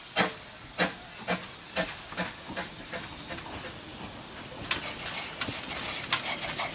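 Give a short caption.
Narrow-gauge GWR 2-6-2 side-tank steam locomotive No. 8 Llywelyn getting under way.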